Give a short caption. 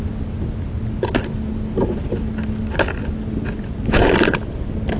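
Small songbirds at a seed feeder: scattered sharp knocks and scrapes as birds land and peck among the seed.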